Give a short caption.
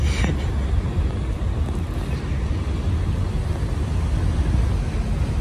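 Steady low rumble of city traffic.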